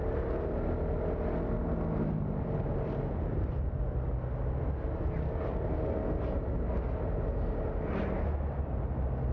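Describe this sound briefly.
Honda Vario 160 single-cylinder scooter engine running while riding in traffic, recorded onboard. The engine note rises and falls a few times over a steady low rumble.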